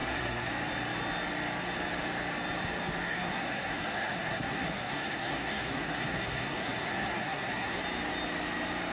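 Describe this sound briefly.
Carpet extractor's vacuum motor running steadily with a steady whine as the cleaning wand is drawn across an area rug, sucking the rinse water back out of the pile.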